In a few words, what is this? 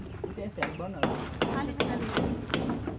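hammer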